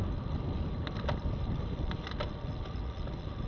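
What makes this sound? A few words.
wind noise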